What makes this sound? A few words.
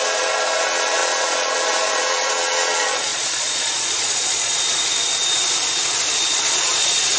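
train horn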